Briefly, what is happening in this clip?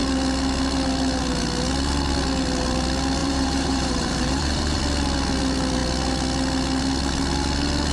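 Bulldozer's diesel engine running steadily.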